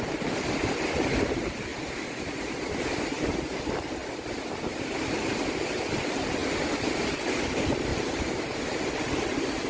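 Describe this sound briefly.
Steady wind noise on the microphone over the rush of seawater churned up in the wake of the Pont Aven ferry under way, heard from its open deck.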